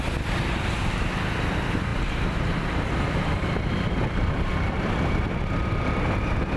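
Steady wind buffeting the microphone over the road and engine noise of a moving vehicle.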